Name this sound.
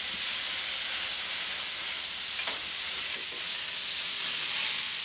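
frying pan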